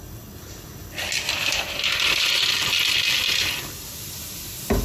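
Dry pasta poured from a plastic container into a pot of boiling water, a dense clattering rattle of pieces sliding out and dropping for about two and a half seconds. A dull thump follows near the end.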